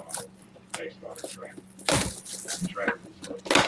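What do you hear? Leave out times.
A thick Playbook booklet trading card being handled and opened out.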